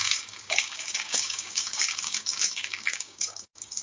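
Cumin and mustard seeds sizzling and crackling in hot oil in a small tempering pan, with many sharp pops. The sizzle is densest at first and thins to scattered pops toward the end.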